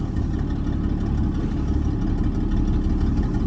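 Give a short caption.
Old Chevy pickup truck's engine running as the truck is driven a short way and stopped, heard from the truck bed.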